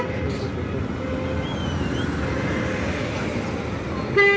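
Road traffic passing close by, with short car-horn toots at the start and a longer, steady horn blast near the end that is the loudest sound.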